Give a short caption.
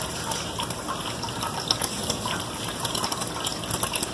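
Pet water fountain running: a faint, steady trickle of water falling from the spout into the basin, with many small drips and splashes.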